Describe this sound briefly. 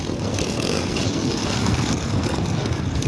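Giant-scale RC Spitfire's DLE 35cc single-cylinder two-stroke petrol engine running at low throttle as the model lands and rolls on grass.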